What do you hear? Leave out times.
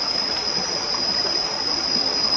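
Steady forest ambience: a rushing sound like a nearby stream, under an unbroken high insect drone, with a few faint short bird chirps.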